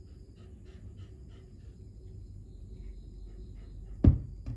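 Close-miked chewing and mouth sounds of someone eating, soft wet smacks about three a second in the first half. A sharp, loud knock comes near the end, followed by two lighter ones.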